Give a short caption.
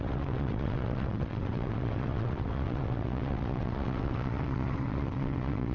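Yamaha V Star's V-twin engine running at a steady cruising speed, under the rush of wind over the microphone.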